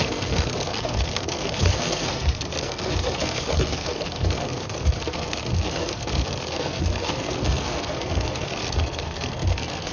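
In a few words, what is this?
rain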